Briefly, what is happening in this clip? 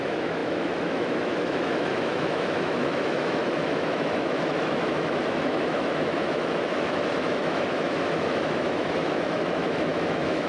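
Montreal metro MR-73 rubber-tyred train running through the tunnel, heard from inside the car: a loud, steady running noise of tyres and motors.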